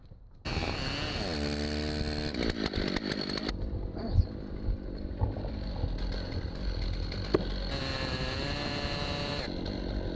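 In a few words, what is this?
chainsaw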